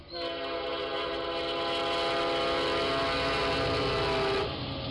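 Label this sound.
train horn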